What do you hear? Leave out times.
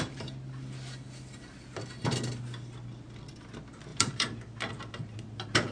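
Hobby sprue cutters snipping parts off a plastic model-kit sprue.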